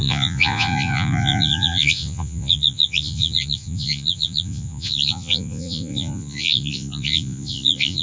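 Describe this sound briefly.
Domestic chicks peeping in quick, continuous high chirps while they peck rice from a hand, with a hen clucking now and then. A steady low hum and a faint high steady tone run underneath.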